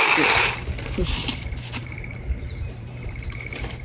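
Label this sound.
coffee grinder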